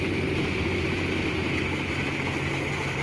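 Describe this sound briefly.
Javatech rice combine harvester running steadily while it cuts and takes in standing rice: a constant engine drone with a steady mechanical hiss over it.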